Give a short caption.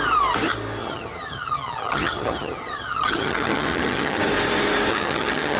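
Electric pressure washer's motor starting with a rising whine each time the trigger is squeezed and winding down with a falling whine when it is released, several times over, with the hiss of the water jet.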